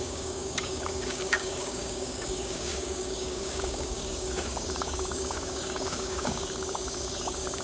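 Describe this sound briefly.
Crickets chirping in a faint steady drone, with a low steady hum underneath.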